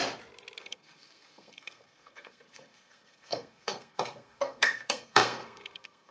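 Sharp metal knocks and clicks as a Polaris two-stroke engine's case cover is worked loose by hand and lifted off. There is one loud knock just after the start, then a quick run of about seven more between three and a half and five and a half seconds in, the last of them the loudest.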